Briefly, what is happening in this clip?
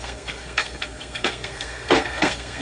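Scattered light clicks and knocks of household handling, about half a dozen in all.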